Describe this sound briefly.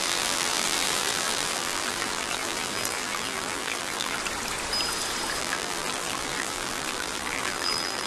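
Forest stream running over rocks.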